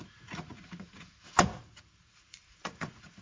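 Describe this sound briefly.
Plastic push-pin rivets being pried out of a side-by-side's floor access panel with push-pin pliers: irregular clicks, snaps and knocks of plastic, the metal tool and the panel being handled.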